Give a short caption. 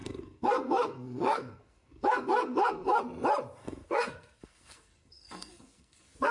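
A dog barking at something outside the window, in quick volleys of several barks with short pauses between: alert barking at the window.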